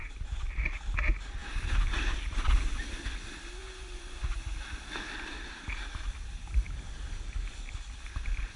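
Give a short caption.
Low rumble of wind and movement on an action camera's microphone, with irregular knocks and scrapes throughout.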